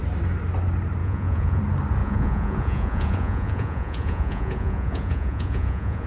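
Steady low engine rumble of boats motoring through the harbour, with a run of light clicks about halfway through.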